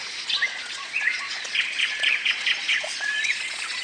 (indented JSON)
{
  "title": "Rapina Polder evening soundscape, Estonia",
  "date": "2011-05-29 01:40:00",
  "description": "made during a late May night time field recording excursion to the Rapina Polder",
  "latitude": "58.15",
  "longitude": "27.50",
  "altitude": "30",
  "timezone": "Europe/Tallinn"
}